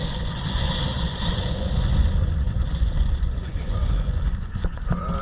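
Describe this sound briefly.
Outboard motor running steadily at cruising speed, pushing a small open boat across the sea.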